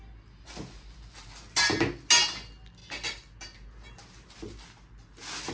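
White metal tubes of a clothes-hanger stand clinking and knocking against each other as they are handled during assembly: a few separate sharp metallic knocks, the loudest about one and a half seconds in.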